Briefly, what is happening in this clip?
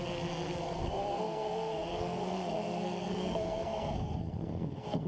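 DJI Phantom FC40 quadcopter's motors and 9450 propellers whining steadily in flight, heard from the onboard GoPro, the pitch shifting slightly as the motor speeds change.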